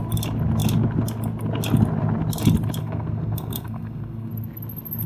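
A 2018 Rad Power Bikes RadMini fat-tire e-bike rattling and clicking as it rides over bumpy grass, over a steady low hum. A thin high whine comes in about four seconds in.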